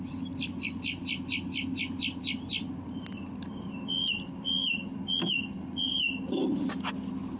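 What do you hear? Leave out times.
Small birds chirping and trilling in repeated short calls, with a few knocks and clicks from handling a potted succulent as its dry leaves are pulled off.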